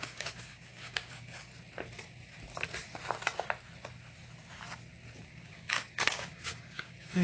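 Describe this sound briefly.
Handheld hole punch snapping through the edge of a planner page several times, with paper rustling and crinkling as the sheets are moved and lined up.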